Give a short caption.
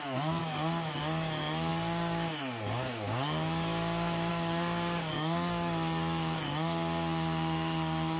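Stihl MS660 two-stroke chainsaw with a ripping chain, running at high throttle while it rips a larch log lengthwise along the grain.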